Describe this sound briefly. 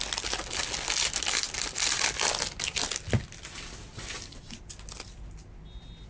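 Foil wrappers of 2019 Panini Prizm Baseball card packs crinkling and tearing as they are ripped open by hand, in irregular bursts.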